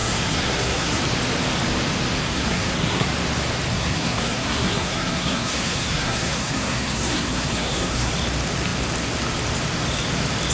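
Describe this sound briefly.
Steady hiss and patter of water spray from a running lawn sprinkler, falling like rain.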